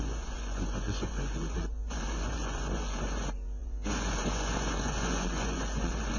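Sony ST-SB920 FM tuner scanning the band: hissy static of weak, noisy reception, with faint fragments of a distant station's audio under it, over a steady mains hum. The sound cuts out briefly twice, the second time for about half a second, as the tuner steps to the next frequency.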